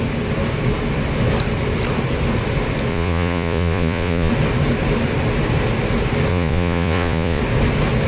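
DeVilbiss GTi Pro spray gun atomizing clear coat with a steady, loud rush of compressed air, with a low rumble beneath it.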